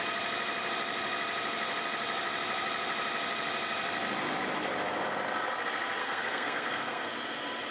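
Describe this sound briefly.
Converted Abene VHF-3 CNC milling machine face milling a metal block with a round-insert face mill at 720 rpm, 1.5 mm deep.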